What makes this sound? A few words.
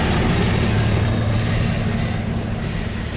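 locomotive horn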